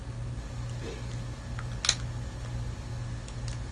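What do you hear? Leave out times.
Plastic parts of a Transformers Studio Series Sideswipe action figure being handled and moved during its transformation.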